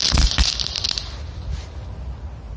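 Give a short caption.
Korsar-4 firecracker going off as a spray of sparks: a few scattered pops.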